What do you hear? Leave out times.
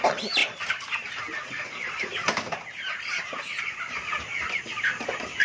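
A crowd of live white chickens clucking and squawking continuously while they are handled in crates, with bursts of wing flapping.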